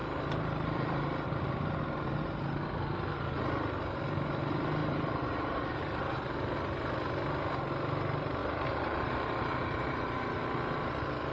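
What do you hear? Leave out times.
Off-road vehicle's engine running steadily, its pitch wavering a little.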